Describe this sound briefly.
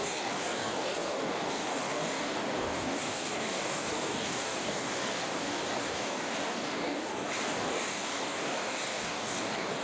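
Freight locomotive air horn sounding three blasts as the train approaches.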